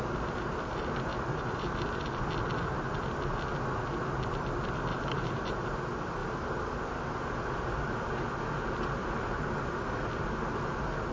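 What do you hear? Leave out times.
Steady driving noise inside a moving car, picked up by a windshield dash cam.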